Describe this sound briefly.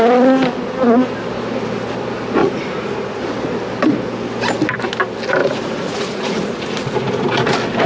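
Honeybees buzzing around an open hive.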